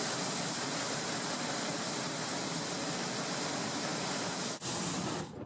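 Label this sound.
balloon burner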